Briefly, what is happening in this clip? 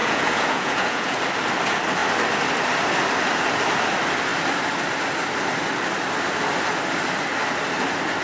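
Heavy rain pouring steadily, a dense even hiss.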